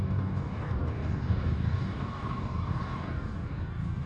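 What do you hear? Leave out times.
Motorcycle running on the road with wind rushing over the microphone.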